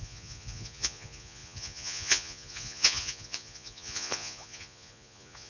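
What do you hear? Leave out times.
Sparse light clicks and rustles as a cast net is gathered in the hands and readied for a throw, with steps in the wet grass at the water's edge.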